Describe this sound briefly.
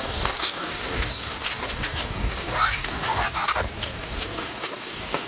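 Clear plastic air-column bubble bags crinkling and rustling as they are handled.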